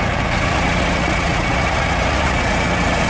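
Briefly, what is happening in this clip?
Farm tractor engine running steadily as it pulls a loaded trailer along a dirt track.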